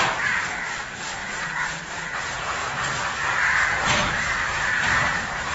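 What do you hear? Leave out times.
Crows cawing repeatedly, with a faint steady high-pitched tone underneath.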